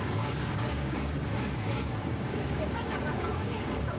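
Engine of a Thai long-tail boat taxi running steadily under way, a continuous low drone.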